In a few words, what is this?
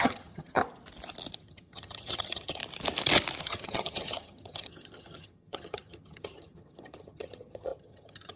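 instant camera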